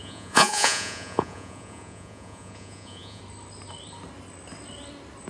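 PCP air rifle firing a single shot: a sharp crack with a brief metallic ring, followed by a short click less than a second later. Faint repeated chirps and a thin, steady high insect tone sit underneath.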